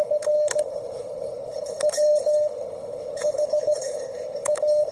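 Morse code (CW) from an Elecraft KX3 transceiver: a single tone of about 600 Hz keyed on and off in dits and dahs over receiver hiss, the hiss held to a narrow band around the tone by the radio's CW filter. Occasional sharp clicks are heard between the characters.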